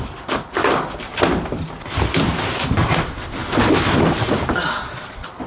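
Large cardboard shipping box being handled and lifted off a packed inflatable boat: cardboard flaps flexing and scraping, with a few sharp knocks in the first second and a half.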